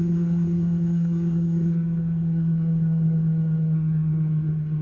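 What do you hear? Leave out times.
Boeing 737-800's CFM56 engines at taxi power, heard from inside the cabin over the wing: a steady low hum.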